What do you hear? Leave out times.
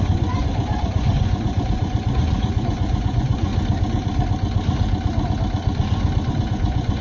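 1912 McLaren 8NHP steam traction engine running out of gear, its flywheel and motion work turning with a quick, even mechanical beat at a constant pace.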